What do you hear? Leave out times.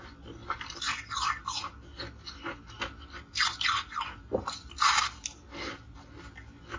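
Close-up crunching and chewing of frosty white ice chunks, crisp crunches following one another rapidly.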